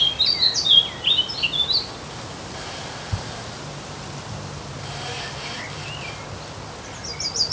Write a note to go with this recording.
microphones pointed into a small groove. bird cutting air with its sharp chirp. swoosh of bushes. creaking branches. cars and dogs in activity in the distance.